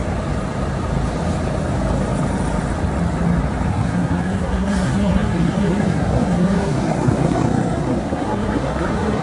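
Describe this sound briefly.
Hino RN285 coach buses' diesel engines rumbling past one after another in a convoy, with traffic noise.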